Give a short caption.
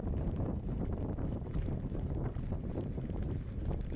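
Wind buffeting the microphone of a moving bicycle, a steady rumble.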